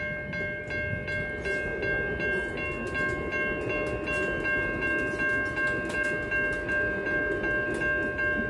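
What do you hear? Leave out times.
A train passes.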